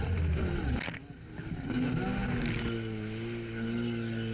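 Personal watercraft engines running hard, their pitch rising and falling as the craft jump waves, with a sharp burst of noise about a second in. From about three seconds in, one engine holds a steady pitch.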